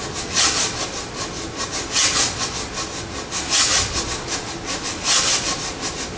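Nylon brushes swept and rubbed across the wooden playing face of a box cajon in a quiet groove. A steady soft swish has a brighter accented stroke about every one and a half seconds.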